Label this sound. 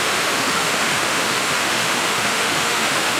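stream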